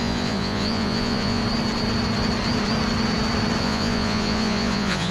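X550AIOP quadcopter's four motors and propellers humming steadily in flight, heard from its onboard camera over a broad rushing noise; the pitch wavers slightly and dips about four and a half seconds in as the throttle changes.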